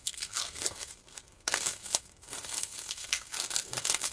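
Plastic wrapping crinkling and crackling as a bundle of threaded rods is handled and unwrapped, a rapid irregular crackle that gets louder about one and a half seconds in.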